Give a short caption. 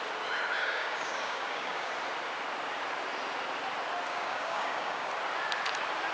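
Forest ambience.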